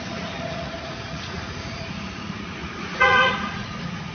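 A single short vehicle horn toot about three seconds in, over a steady low background hum.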